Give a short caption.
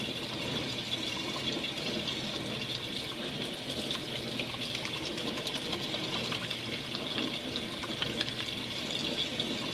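Kitchen faucet running a thin, steady stream into a stainless-steel sink while hands are lathered with liquid soap under it.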